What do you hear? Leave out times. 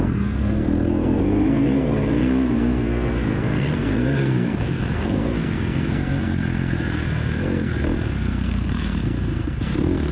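Motocross bike engine heard on board, revving up and dropping back again and again as the rider works through corners and ruts.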